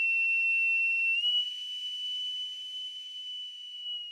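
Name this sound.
boatswain's pipe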